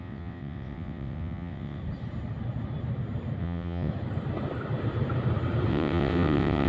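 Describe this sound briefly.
A CC 206 diesel-electric locomotive hauling a rake of stainless steel passenger coaches approaches and passes.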